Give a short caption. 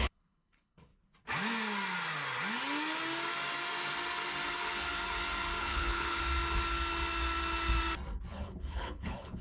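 Electric power tool with a cutting blade spinning up and running under load as it cuts, in two stretches.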